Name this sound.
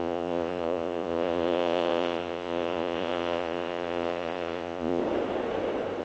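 factory machinery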